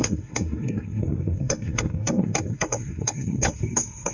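Two hammers striking steel chisels against a concrete post: quick, irregular metallic clinks, about three a second, as the concrete face is chipped rough so plaster will bond to it.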